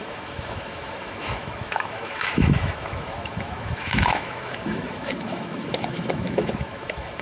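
Bull terrier biting and chewing an apple: sharp crunches with small chewing clicks between, two louder bites about two and a half and four seconds in, the second the loudest.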